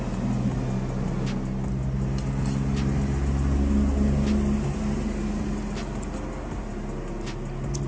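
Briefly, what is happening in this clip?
A motor vehicle's engine running close by.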